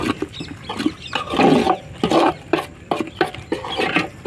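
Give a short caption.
Metal spoon stirring a curry in a large aluminium pot, clinking and knocking against the pot's sides in quick irregular clicks.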